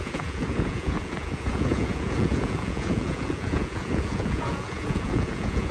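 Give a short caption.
Steady rumble of a passenger train carriage running along the track, with wind buffeting the microphone at the open window.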